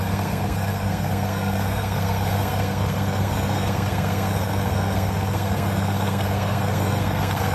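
Tractor engine running steadily with a low, even hum.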